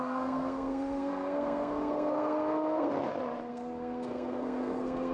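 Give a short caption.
Turbocharged drag cars, an RB25DET-powered Nissan 200SX (S13) and a Subaru Impreza, accelerating flat out down the strip.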